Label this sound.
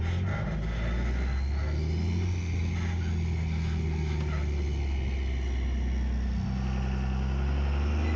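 diesel engine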